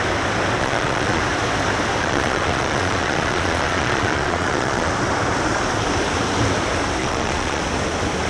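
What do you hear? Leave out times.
Creek water running high and fast after a hurricane, rushing over rocks along a stone gabion wall.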